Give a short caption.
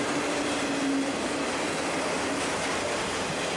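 Multilevel autorack freight cars rolling past: a steady, loud rumble and clatter of steel wheels on rail, with a low wheel squeal rising out of it now and then.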